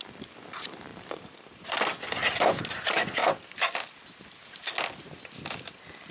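Plastic fork scraping and tapping in a pan while cutting up crispy, overcooked fried egg: a quick run of sharp scrapes and clicks about one and a half to three and a half seconds in, then a few scattered fainter clicks.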